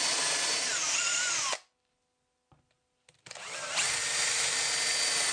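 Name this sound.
cordless drill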